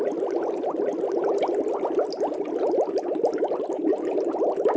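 Air bubbles bubbling steadily up through aquarium water: a dense stream of small, quick bubble sounds, each with a slight upward pitch.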